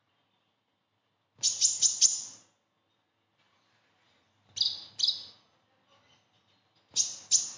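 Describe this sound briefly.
Male kolibri ninja (Van Hasselt's sunbird) singing its besetan: high, sharp chirps in short bouts, broken by several long, fast trills of rapidly repeated notes.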